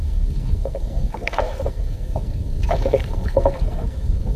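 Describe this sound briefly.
Water lapping and sloshing against a fishing kayak's hull in uneven bursts over a steady low rumble, with a few short knocks from gear on the boat.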